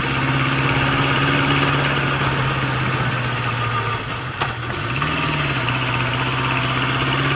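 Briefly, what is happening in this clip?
Honda CB750's inline-four engine running as the motorcycle rides at low speed.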